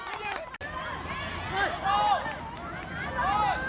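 Children shouting and calling out, with several high voices overlapping.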